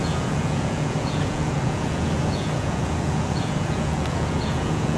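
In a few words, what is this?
machinery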